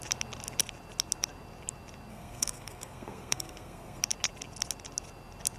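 Irregular small, sharp clicks, some in quick clusters, over the steady faint hum of a quiet conference room.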